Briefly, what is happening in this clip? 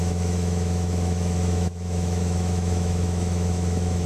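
Motorboat engine running steadily at towing speed, a constant low drone.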